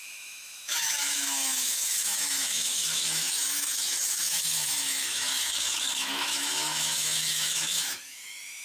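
Dremel rotary tool running free, then cutting into a workpiece from about half a second in, loud and gritty with its motor pitch dipping and wavering under the load, before it lifts off and runs free again near the end.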